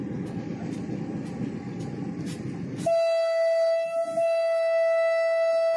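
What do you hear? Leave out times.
Rumble of a moving Pakistan Railways RGE-20 locomotive heard in its cab, with light regular ticks.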